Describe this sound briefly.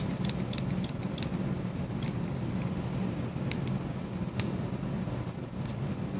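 Light, irregular clicks and taps of a needle-tip oil applicator and fingers against a small folding knife as oil is worked into its pivot.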